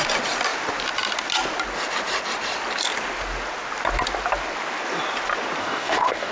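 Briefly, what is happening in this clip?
Shallow river water running and splashing around the turning paddle of a homemade stick water wheel.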